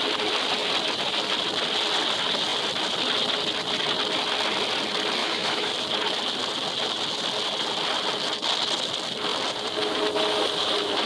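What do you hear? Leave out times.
Yamaha personal watercraft engine running at slow speed, about 5 mph, with a steady drone under a hiss of water and wind.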